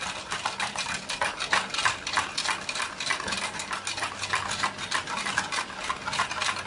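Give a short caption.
Wire balloon whisk beating a thin batter in a plastic bowl: a quick, steady run of scraping and clicking as the wires strike the bowl.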